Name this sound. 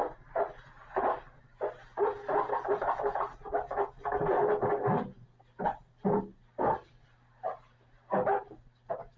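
sponge scrubbing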